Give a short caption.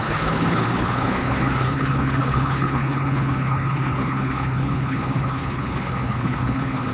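Several loaded diesel trucks, a Mitsubishi among them, driving slowly along a muddy dirt road, their engines running with pitch rising and falling as they rev through the ruts.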